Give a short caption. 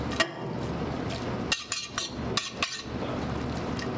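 Metal tongs tossing and turning pasta in a stainless steel sauté pan, with scattered clinks and scrapes of metal on metal, over a steady kitchen hum.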